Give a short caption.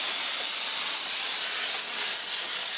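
Steam locomotive letting off steam.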